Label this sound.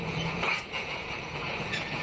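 train wheels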